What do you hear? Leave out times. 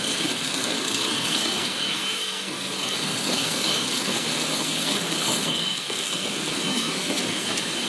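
Horizontal flow-wrap packaging machine running.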